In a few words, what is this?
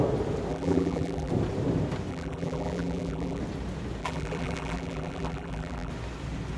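thunder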